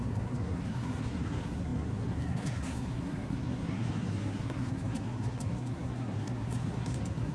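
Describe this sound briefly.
A steady low mechanical hum, with scattered light crinkles and clicks from a clear plastic zip-top bag being handled.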